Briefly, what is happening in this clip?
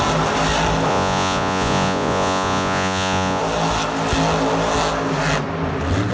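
Monster truck engine running loud, a steady drone over the noise of the arena.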